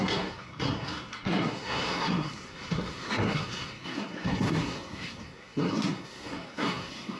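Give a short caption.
Irregular wooden knocks and clunks of carpentry work.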